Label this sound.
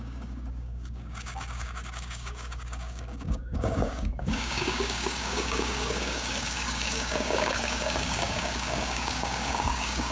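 toothbrush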